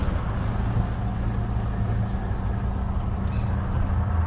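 Motorboat engine running steadily at low speed, a constant low hum.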